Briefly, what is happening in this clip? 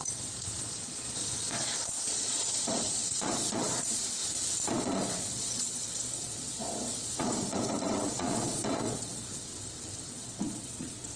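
Onions sizzling in hot oil in a nonstick kadai as a wet ginger-garlic paste is poured in and stirred through with a wooden spatula.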